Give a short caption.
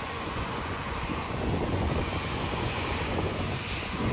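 Airbus A350-1000's Rolls-Royce Trent XWB-97 turbofans running at low taxi power as the airliner taxis after landing.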